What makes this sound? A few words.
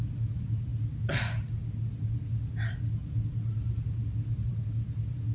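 breathing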